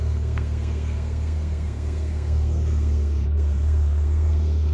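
Porsche Panamera engine running steadily through an aftermarket non-valved exhaust, a deep low-pitched exhaust note that gets a little louder about halfway through.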